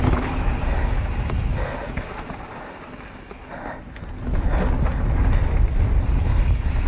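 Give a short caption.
Wind rushing over the microphone and tyres rolling over a dirt trail, with chain and frame rattle from a Propain Tyee 29-inch enduro mountain bike on rough ground.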